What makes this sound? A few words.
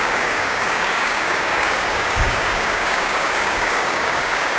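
applause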